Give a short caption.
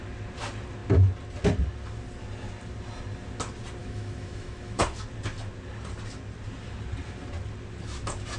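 White melamine cabinet carcasses and panels being handled and set in place: scattered clacks and knocks of board against board and floor.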